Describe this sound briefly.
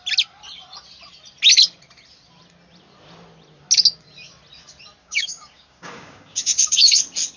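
Rosy-faced lovebirds chirping.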